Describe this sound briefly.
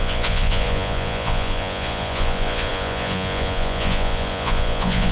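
Typing on a computer keyboard: faint, irregular keystrokes over a faint steady hum.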